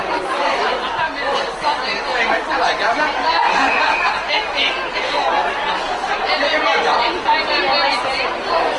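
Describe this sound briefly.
Indistinct chatter and calling of several voices around an Australian rules football ground.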